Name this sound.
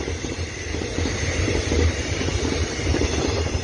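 train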